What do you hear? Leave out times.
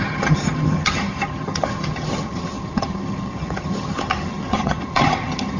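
Irregular sharp plastic clicks and knocks from a car side-mirror housing and its inner mechanism being handled and fitted by hand.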